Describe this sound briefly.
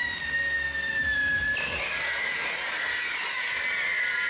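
Mechanical ground fireworks (spinning wheel set pieces) burning, with a dense, loud hiss of spark fountains. Whistling tones slide slowly down in pitch.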